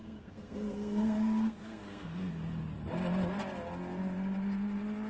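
A small hatchback race car's engine revving hard through a cone slalom, climbing in pitch, dropping off sharply twice as the driver lifts or shifts, with a brief wavering tyre squeal about three seconds in as it turns, then pulling and climbing again.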